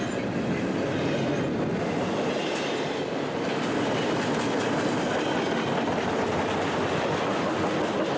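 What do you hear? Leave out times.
Freight cars of a fast intermodal train passing close by: a loud, steady rumble of steel wheels on rail with clickety-clack over the rail joints and a faint high wheel squeal at times.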